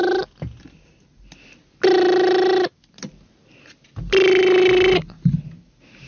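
Telephone ringback tone, a steady "prrrr" ring heard three times, each just under a second long and about two seconds apart: an outgoing call ringing and waiting to be answered.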